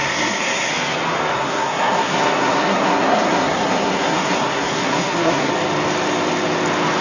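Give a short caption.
CME BF04 milling machine face-milling a flat metal surface as the table feeds along the X axis: the cutter's steady cutting noise over a constant spindle hum.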